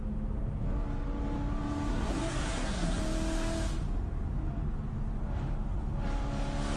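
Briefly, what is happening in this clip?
BMW E92 M3's 4.0-litre V8 being driven hard.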